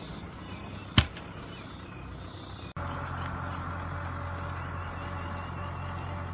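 A single sharp knock about a second in, then from about three seconds in a heavy diesel engine running at a steady, even speed.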